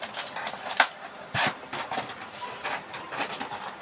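Small cardboard boxes being handled, slid and stacked, knocking and scraping against each other and the carton, with the sharpest knocks about a second in and again a little later.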